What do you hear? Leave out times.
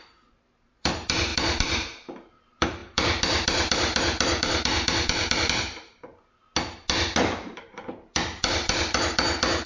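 Hammer tapping a blunt-ended file against the fuel pump retaining nut to knock it loose.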